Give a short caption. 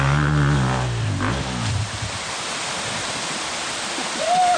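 Husqvarna enduro motorcycle engine revving hard as the bike climbs through a rocky stream.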